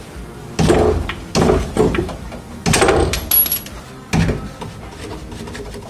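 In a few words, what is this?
transmission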